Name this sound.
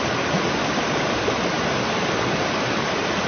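creek cascade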